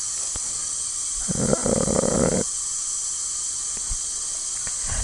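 A person's breath: a single rush of air about one and a half seconds in, lasting about a second, with a fainter one near the end, over a steady high hiss.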